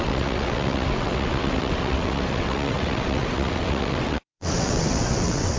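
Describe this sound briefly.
Waterfall water rushing in a steady, dense wash of noise.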